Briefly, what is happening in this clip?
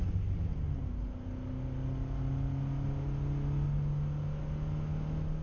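Standard 1600cc four-cylinder engine of a 1959 Volvo pulling hard, heard from inside the cabin.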